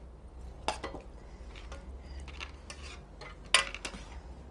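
A spoon clinking and scraping in an enamel pan while scooping salsa, with a few separate sharp clinks, the loudest about three and a half seconds in.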